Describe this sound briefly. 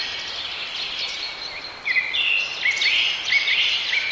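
Birds chirping in short bursts over a steady high-pitched background hiss.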